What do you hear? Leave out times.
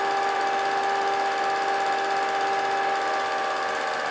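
A small motor or fan running steadily, a constant-pitch whine with several overtones over a faint hiss.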